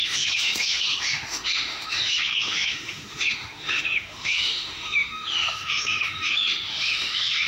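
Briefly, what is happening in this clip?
Small birds chirping.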